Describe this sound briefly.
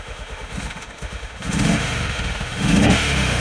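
Condor A350's single-cylinder four-stroke engine idling on its open exhaust with an even beat.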